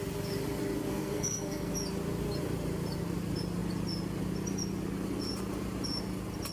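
Motor scooter engine running steadily as the scooter rides along, with short high chirps repeating about twice a second over it.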